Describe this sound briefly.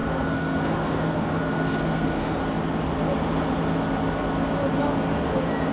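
Electric tram heard from inside, running slowly over the track, with a steady motor hum and whine.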